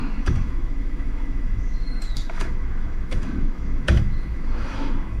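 Scattered faint clicks of computer keyboard keys and a mouse as numbers are typed into a field, about half a dozen presses with the loudest about four seconds in, over a low steady hum.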